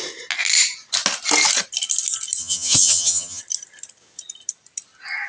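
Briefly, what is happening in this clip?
Metal-link wristwatch bracelets and cases clinking and jangling as watches are picked up and handled by hand.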